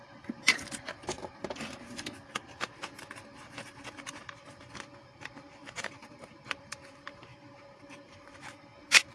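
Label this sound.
cordless drill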